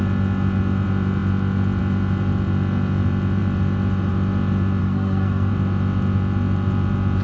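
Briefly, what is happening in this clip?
Boeing 777-300 jet engines heard from inside the passenger cabin in flight after takeoff: a loud, steady drone with several held tones over it.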